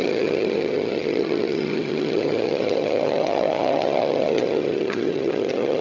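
Train running past, a steady low rumble with a few faint high ticks in the second half.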